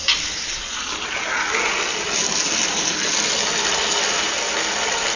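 Water running in a steady hissing stream, with a single sharp click shortly after it starts; the flow stops abruptly near the end.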